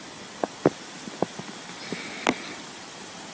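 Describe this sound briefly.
Plastic DVD case being handled: a few sharp clicks and taps.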